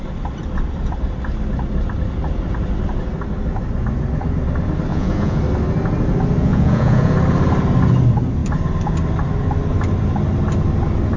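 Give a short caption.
Scania R520's V8 diesel engine heard from inside the cab while the truck is driven, running steadily under load.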